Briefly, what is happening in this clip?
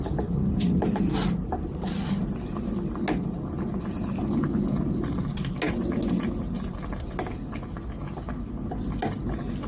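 Wet squishing as slices of cooked beef are laid into a stainless steel pan of liquid and vegetables, with a few sharp clicks from a wooden spatula against the pan.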